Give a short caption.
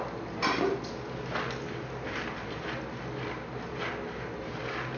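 Dishes being washed by hand at a kitchen sink: plates and utensils clink and knock while being scrubbed with a sponge.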